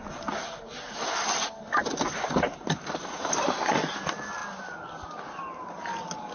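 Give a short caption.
Rustling and rubbing against a body-worn camera's microphone, with many sharp clicks and knocks as the wearer moves in and out of a car.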